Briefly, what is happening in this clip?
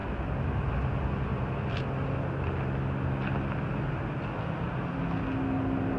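Steady low engine hum with street traffic noise.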